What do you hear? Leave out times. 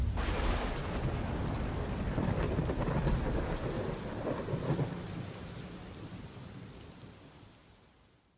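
Thunderstorm: rumbling thunder over heavy rain.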